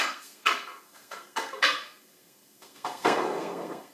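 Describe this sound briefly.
Dining chairs being shifted on a tile floor: a run of sharp knocks as the chair legs are set down.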